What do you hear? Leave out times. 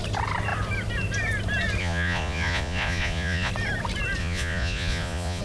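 Steady low hum of a farm irrigation pump's engine running.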